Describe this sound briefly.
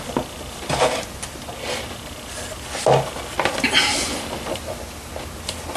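Hand saddle-stitching of a leather holster with two needles.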